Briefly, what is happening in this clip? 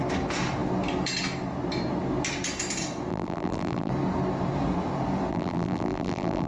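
Hand hammer striking hot steel on an anvil.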